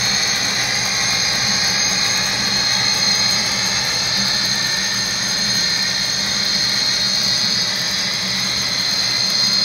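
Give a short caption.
HO-scale model freight train of tank cars rolling steadily along the track: a continuous whir with a faint high squeal from the wheels on the rails, over a steady low hum.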